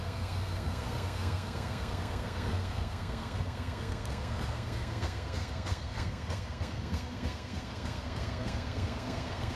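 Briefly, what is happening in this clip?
Norfolk Southern diesel locomotives passing with a steady low engine drone.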